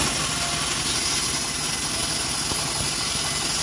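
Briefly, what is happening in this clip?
Homemade bandsaw mill running steadily as it rips teak into rafter boards.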